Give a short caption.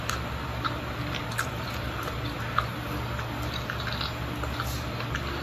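A person chewing a snack bite, with small irregular mouth clicks, over a steady low hum in the room.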